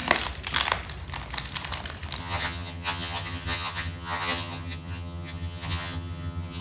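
A small cardboard box being pried open and the plastic wrapping inside it handled: irregular rustling, crinkling and crackling.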